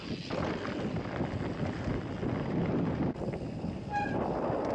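Mountain e-bike ridden fast down a dirt trail: wind on the microphone with steady tyre and trail rattle. A short high-pitched squeal comes about four seconds in.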